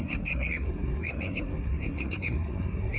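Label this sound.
bird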